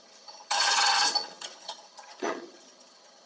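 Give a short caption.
Chain hoist chain rattling and clinking in short spells while it holds a car body.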